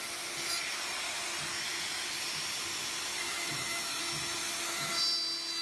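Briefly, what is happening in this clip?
Handheld electric router running at speed with a steady high whine, its bit cutting recesses into a wooden clock face.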